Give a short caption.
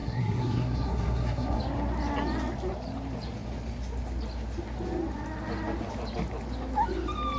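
Domestic waterfowl calling.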